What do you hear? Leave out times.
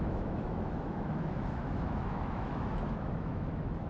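Steady street traffic noise.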